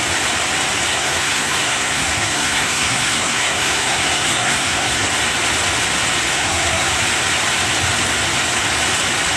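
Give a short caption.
Rain falling steadily on banana plants: an even hiss that does not let up.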